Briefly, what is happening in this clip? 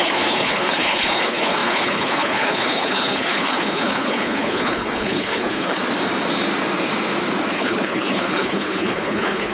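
Boeing 747-8's GEnx jet engines running at low taxi power as the airliner rolls past.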